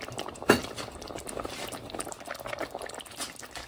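Thick chicken and leek stew, thickened with cheese, simmering in an enamelled cast-iron pot: a steady scatter of small bubbling pops and crackles, with one sharper click about three-quarters of a second in.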